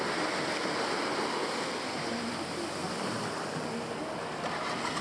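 Small waves washing in and out on a sandy beach: a steady rush of shallow surf.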